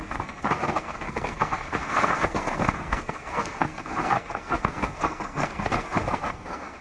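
Mountain bike tyres crunching over dry dirt, loose stones and roots on a rough descent, with a steady run of rattles and knocks from the bike and a low rumble underneath.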